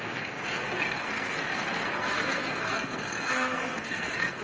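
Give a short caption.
CSX welded-rail freight train rolling past with a steady rumble and clatter of wheels on track.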